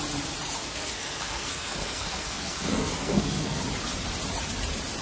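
Steady monsoon rain falling, with low rumbling thunder beneath it that swells briefly about three seconds in.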